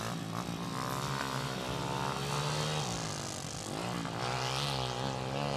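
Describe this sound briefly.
Several small motorcycle engines racing on a dirt track, revving up and easing off so that their pitch keeps rising and falling as they pass.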